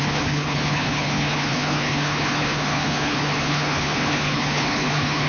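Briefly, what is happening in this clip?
High-pressure water jet spraying onto railway track, a steady loud hiss over a constant low machine hum.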